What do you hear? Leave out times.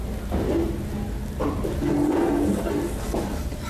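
Metal spoon scraping and stirring diced onion and garlic around a large nonstick frying pan over a light sizzle of oil. The scrapes come as short strokes.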